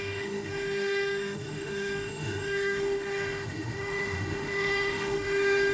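CNC router with a 3.2 kW water-cooled spindle running steadily while carving, with higher stepper-motor tones that come and go as the gantry moves. Over it is a rougher cutting noise that swells and fades about once a second.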